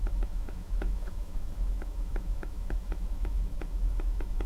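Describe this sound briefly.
Stylus tip tapping and clicking on a tablet's glass screen during handwriting.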